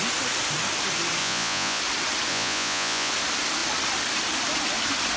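Small waterfall cascading down a rock face: a steady, even rush of falling water.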